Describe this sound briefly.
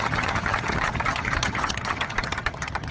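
Crowd clapping.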